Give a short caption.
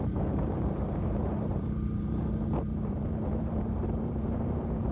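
Motorcycle engine running at a steady cruise, with wind and road noise rushing over the microphone.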